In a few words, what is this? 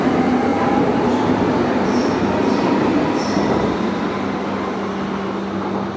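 rumble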